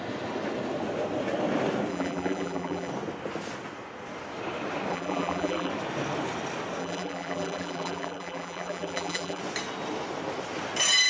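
Container freight wagons rolling past at close range, their wheels rumbling and clattering on the rails. Near the end comes a loud, high-pitched metallic squeal from the wheels, lasting about two seconds.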